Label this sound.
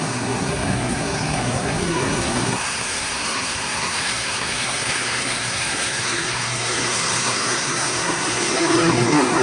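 diesel generator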